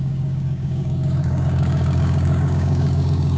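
Turbocharged Jeep Wrangler 4.0-litre inline-six idling steadily.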